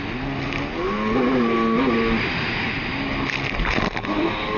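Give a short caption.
Racing jet ski engine running hard at a steady high pitch, easing off and picking up again several times through the turns, over a hiss of spray and wind.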